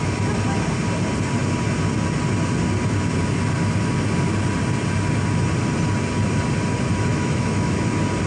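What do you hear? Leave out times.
Airliner cabin noise during the descent to landing: a steady low drone of the engines and rushing air, heard from inside the cabin, with a thin steady whine above it.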